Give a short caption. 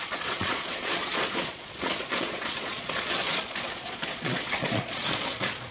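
Plastic bag of shredded coleslaw mix crinkling as it is handled and opened.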